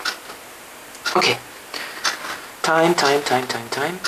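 A woman's voice making wordless sounds, with a longer broken vocal sound near the end. Between them come a few light clicks and rustles of rolled paper bundles being handled.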